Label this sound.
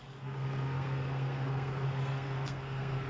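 elevator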